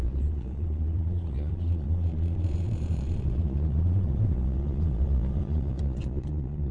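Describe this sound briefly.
Toyota Hilux driving slowly, heard from inside the cab.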